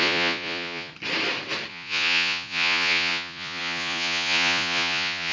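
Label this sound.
plastic wrapping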